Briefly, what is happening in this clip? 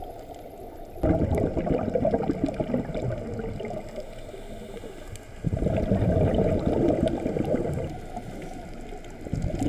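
Scuba diver's regulator breathing heard through an underwater camera housing.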